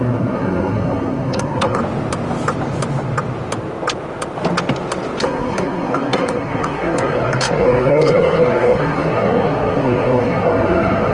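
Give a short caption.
Honda Civic driving, heard from inside the cabin: a steady engine hum over tyre and road noise.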